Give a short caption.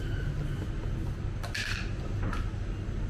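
Scattered knocks and clinks of a baker's tools on a stone counter (a rolling pin set down, a metal dough cutter handled) over a steady low hum.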